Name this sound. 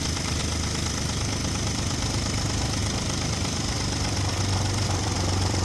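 car engine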